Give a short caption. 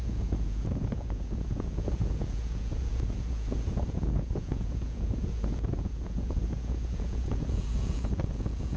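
Steady wind buffeting the microphone of a camera on a moving boat, with the rush of water from the boat's wake underneath.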